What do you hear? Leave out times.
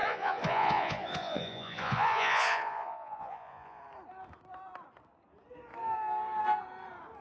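Spectators shouting and cheering, urging on a wrestler who is holding his opponent in a pin.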